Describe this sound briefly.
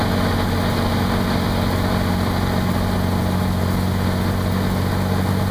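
Cirrus SR22's six-cylinder Continental engine and propeller running steadily, a constant drone heard inside the cabin.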